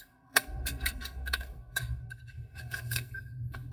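Toner cartridge plastic parts and a metal tool handled together: a run of small, irregular clicks and taps, with a low steady hum underneath from about half a second in.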